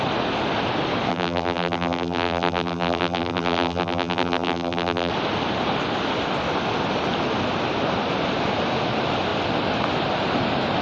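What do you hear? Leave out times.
Floodwater of a swollen river rushing and churning over a submerged causeway road: a loud, steady rush of water.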